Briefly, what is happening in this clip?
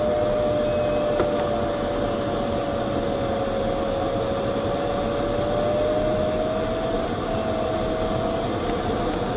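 Steady rush of airflow in a glider cockpit.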